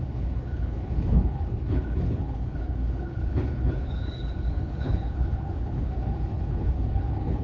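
TTC Line 2 subway train accelerating out of a station: a steady heavy rumble with thin whining tones, one slowly rising in pitch in the second half. A few sharp clicks come from the wheels crossing rail joints.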